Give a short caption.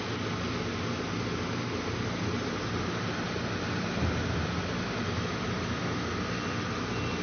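Diesel engine of a heavy truck idling steadily, with an even low pulse under a continuous rumble.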